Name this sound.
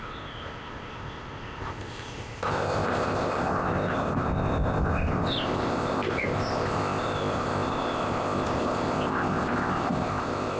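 waterfall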